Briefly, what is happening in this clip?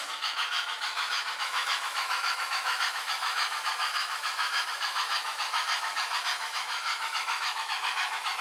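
An O-gauge MTH 0-6-0 switcher model steam locomotive running with its train along the layout track: a steady, rough rasping noise with a quick flutter.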